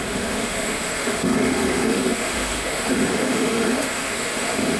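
Small metal lathe running, its turning tool cutting a metal rod held in the three-jaw chuck: a steady motor hum under the rough noise of the cut.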